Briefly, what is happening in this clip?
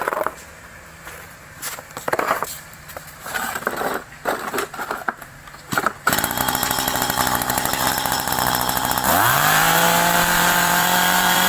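Maruyama 20cc two-stroke brush cutter engine catching after a few short sounds and idling.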